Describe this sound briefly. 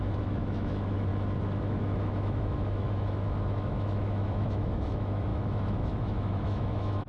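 Motorcycle engine running at road speed under heavy wind rush.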